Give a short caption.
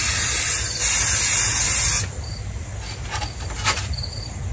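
Aerosol spray paint can spraying a light touch-up coat.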